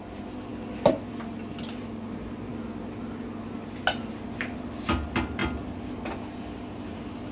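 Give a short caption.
Stainless steel utensils clinking and knocking against steel cooking vessels as mashed rice is scraped out of one pot and tipped into a pan.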